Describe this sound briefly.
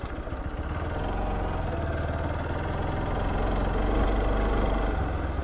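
Motorcycle engine running under way with a steady low hum.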